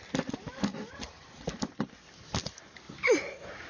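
Handling knocks and bumps from a phone being set down and someone shifting about in a cramped space, about five sharp separate knocks. A little over three seconds in there is a short grunt that falls in pitch.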